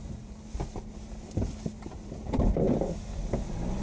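Scattered knocks and thumps inside a stopped car's cabin over a low steady hum, with the loudest cluster of thumps a little past halfway.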